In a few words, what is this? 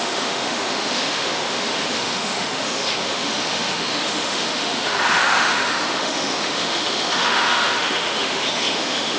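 birds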